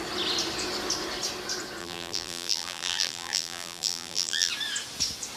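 Forest ambience of birds chirping: many short, high chirps repeating quickly, with a louder two-note call that curves downward about four seconds in. A steady low tone sits under the first half.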